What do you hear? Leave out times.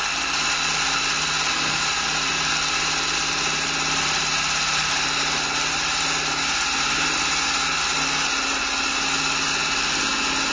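Juki sewing machine on a quilting frame running steadily at speed, its needle stitching through a quilt, with a constant motor whine.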